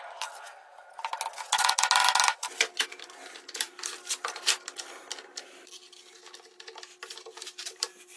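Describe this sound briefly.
A marker scraping across fir boards in short bursts of strokes.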